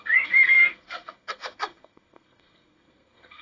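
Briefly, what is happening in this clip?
Budgerigars chattering in an aviary.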